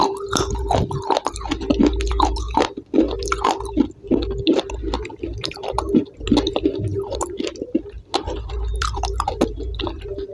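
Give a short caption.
Close-miked mouth-eating sounds.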